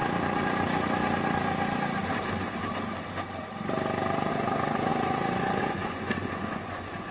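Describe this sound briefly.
Go-kart engine heard from the driver's seat, running hard through a lap, its pitch rising and falling with speed.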